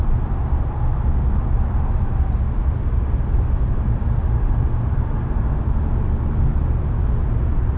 Recorded with Sound Devices 633 and Lom USIs
Travis County, Texas, United States of America, 24 March 2020